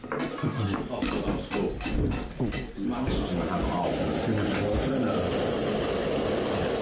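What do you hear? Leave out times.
Backpacking gas stove burner running at a steady rushing hiss under a pot, after a few clinks of pots and cutlery and brief voices.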